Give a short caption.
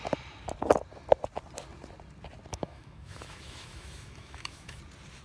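Handling noise on a phone's microphone: irregular knocks, scrapes and clothing rustle as the phone is carried and set down, with a few footsteps.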